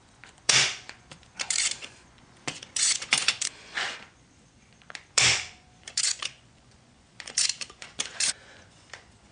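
Ratchet wrench on an extension loosening the bolts that hold the two halves of a Subaru EJ25 engine block together: two loud sharp cracks, about half a second in and again near the middle, as bolts break loose, with short bursts of ratchet clicking between them.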